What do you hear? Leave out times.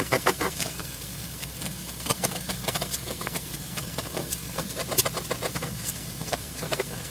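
Fibre-tip pen (Monami Plus Pen 3000) scratching on paper in quick runs of short strokes, as when hatching and drawing line detail, with brief pauses between runs.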